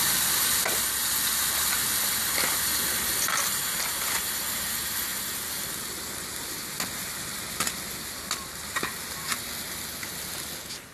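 Chicken sizzling in a wok, a steady high hiss that slowly fades, with a handful of short sharp clicks scattered through it.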